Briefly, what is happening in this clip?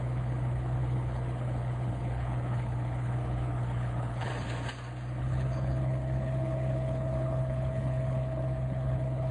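John Deere tracked excavator's diesel engine running steadily at working revs.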